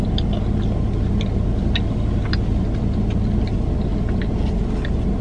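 Steady low hum of a car running, heard inside its cabin, with faint scattered small clicks over it.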